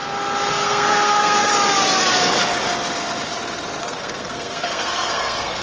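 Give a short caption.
Electric TTXGP racing motorcycle passing at speed.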